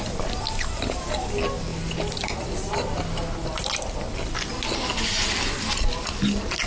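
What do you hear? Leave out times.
Close-miked chewing of a mouthful of rice and vegetables eaten by hand.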